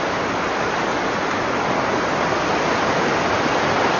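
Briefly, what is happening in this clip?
Small waves breaking and washing up a flat sandy beach.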